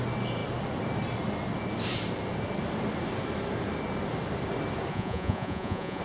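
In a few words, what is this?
ambient noise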